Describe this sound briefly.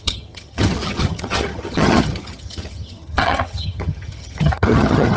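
Food-preparation sounds: scattered clinks and knocks of kitchen utensils.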